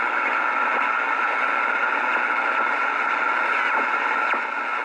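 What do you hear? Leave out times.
Hiss and static from a Realistic SX-190 shortwave receiver's speaker as its main tuning dial is turned, with brief whistles sliding in pitch as signals pass.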